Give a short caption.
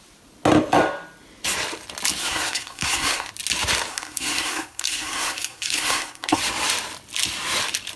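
A hand mixing a dry, crumbly soft food of egg food, chopped carrot, seed and sweetcorn in a plastic bowl.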